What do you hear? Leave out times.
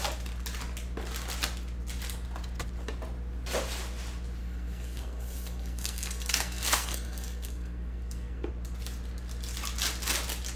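Foil trading-card pack wrappers crinkling and tearing as packs are opened by hand, in irregular bursts, over a steady low hum.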